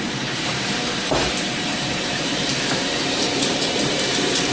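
Steady hiss of room noise, with faint scattered ticks and a single knock about a second in.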